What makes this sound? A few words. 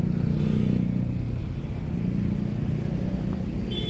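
traffic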